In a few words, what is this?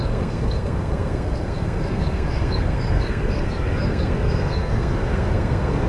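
wind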